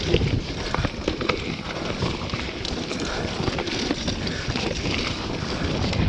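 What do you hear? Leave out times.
Mountain bike descending a dry, rocky dirt trail: wind buffeting the microphone, with tyres crunching over dirt and stones and frequent knocks and rattles from the bike over the bumps.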